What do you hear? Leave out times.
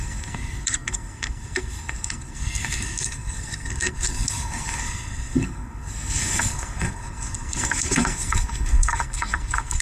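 Hands working the plastic hose connectors and body of an auxiliary heater water pump: scattered clicks, taps and rustling.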